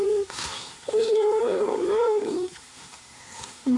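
A voice holding long sung vowel notes with no words: one note ends about half a second in, and a second, longer note with a slight waver follows about a second in and lasts over a second and a half.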